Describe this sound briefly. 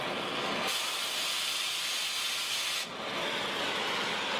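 Oxy-fuel cutting torch hissing steadily while it heats and cuts steel plate, louder in several long stretches.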